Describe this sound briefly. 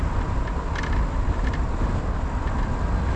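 Car driving on a road.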